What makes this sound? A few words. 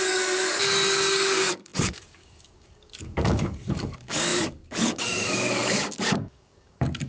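jigsaw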